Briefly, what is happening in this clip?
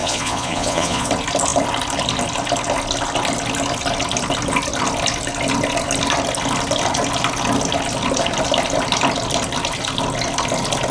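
Water moving steadily, an even hiss flecked with many small splashes.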